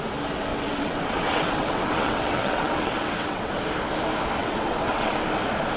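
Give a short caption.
Boeing 787 Dreamliner jet engines during touchdown and landing rollout: a steady rushing noise with faint humming tones through it.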